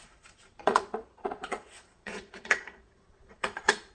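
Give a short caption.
Irregular clicks, knocks and rattles of cables, plastic connectors and the e-bike controller being handled and pushed down into the frame's housing.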